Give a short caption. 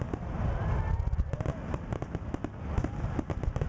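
Fireworks grand finale: aerial shells bursting in a rapid, overlapping run of sharp bangs and crackles over a continuous low rumble.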